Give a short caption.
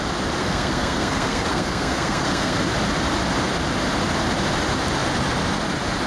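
Steady rush of a flowing river: an even, unbroken wash of water noise.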